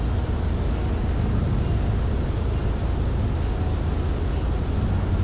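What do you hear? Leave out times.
Steady in-flight drone of a Maule M-5 light single-engine plane.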